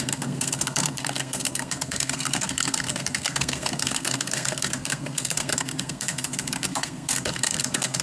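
Fingers typing fast on a laptop keyboard: a dense, irregular patter of key clicks with a few brief pauses, over a faint steady low hum.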